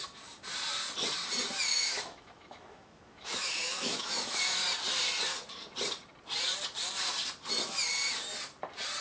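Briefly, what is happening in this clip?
High-torque hobby servo motors inside a robotized doll whirring in many short, irregular bursts as they swing its arms and legs.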